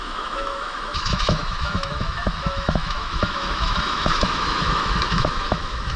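Heavy surf surging and breaking over a pebble beach, with water sloshing and rushing around people wading in. The wash grows louder and choppier about a second in.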